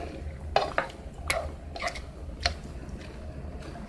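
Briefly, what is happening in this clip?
A plastic spoon stirring a thin, coconut-milk curry sauce in an electric skillet: irregular taps and knocks of the spoon against the pan.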